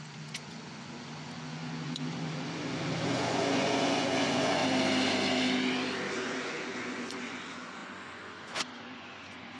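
A side-by-side UTV's engine passing by on the road: it grows louder, is loudest about halfway through, then fades away. A single sharp click comes near the end.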